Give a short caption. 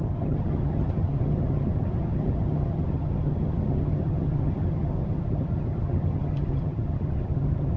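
Inside the cab of a DAF XF 510 truck at road speed: the PACCAR MX-13 straight-six diesel runs with a steady low drone, mixed with tyre and road noise.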